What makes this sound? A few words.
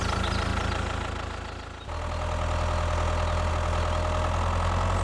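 tractor engine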